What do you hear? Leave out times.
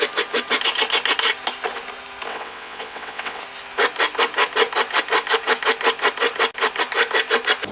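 Coarse hand file rasping across a cast iron casting held in a bench vise, taking off the hard casting scale.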